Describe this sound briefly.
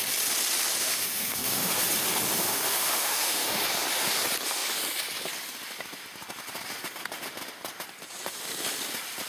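Wind rushing over the microphone and skis hissing and scraping on the snow during a downhill ski run.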